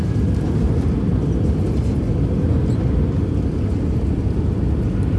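Cabin noise of an Airbus A319 rolling out on the runway just after touchdown: a loud, steady, deep rumble from the landing gear on the runway and the engines, with one short click near the end.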